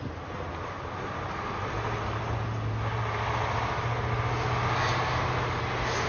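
A motor vehicle approaching along the road, its engine hum and tyre noise growing steadily louder, then cutting off suddenly near the end.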